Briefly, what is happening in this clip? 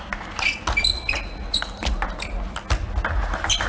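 Table tennis rally: the ball clicking sharply off the bats and the table in quick, uneven succession, with brief squeaks of the players' shoes on the court floor, echoing in a large hall.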